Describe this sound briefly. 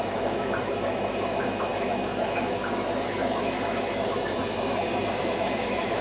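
Steady electrical hum under a constant noisy whir from running aquarium equipment.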